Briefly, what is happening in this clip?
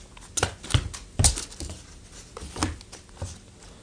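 A kitten leaping and pouncing, its paws and claws knocking and scratching against the wall and floor in scattered thumps and scuffles.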